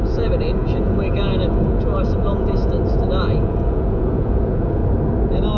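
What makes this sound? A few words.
car interior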